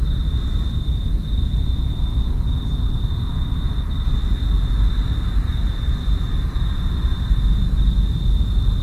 Soundscapes > Urban
Nighttime In Suburbs
Suburban area at nighttime with some cars and trains passing by in the distance.